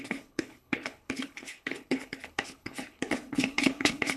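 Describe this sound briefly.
Spoon scraping and tapping batter out of a mixing bowl into a glass baking dish.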